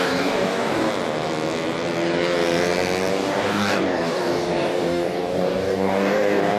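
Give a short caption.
Racing motorcycles running flat out, engines revving high, the pitch climbing and dropping repeatedly as they shift gears and pass.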